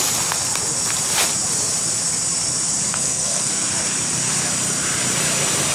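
Steady high-pitched insect drone from the forest, with a low steady hum underneath and a few short clicks about half a second in.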